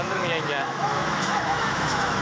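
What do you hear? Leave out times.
Several people shouting and calling over one another, with a vehicle engine running underneath.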